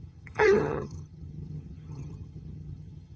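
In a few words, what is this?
cat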